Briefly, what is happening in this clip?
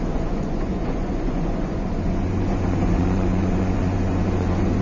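Heavy truck's engine and tyre noise heard inside the cab while cruising on the highway.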